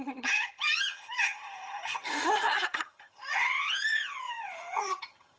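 A baby babbling and squealing in a string of separate calls, with wavering pitch; the longest is a high squeal that rises and falls from about three and a half seconds in.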